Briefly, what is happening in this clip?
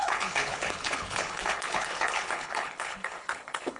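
Audience applause.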